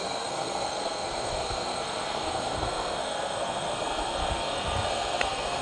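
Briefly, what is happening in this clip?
Mountain stream rushing steadily.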